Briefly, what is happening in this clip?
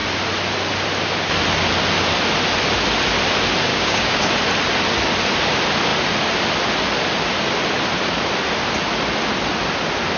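Steady outdoor background hiss with short, very high, thin bird chirps scattered through it, about nine in all, some in quick pairs.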